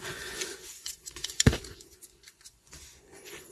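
Plastic dashboard trim and a wiring connector being handled: faint rustling, one sharp click about one and a half seconds in and a lighter click near the end.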